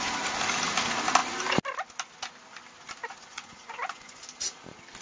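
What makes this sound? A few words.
plastic parts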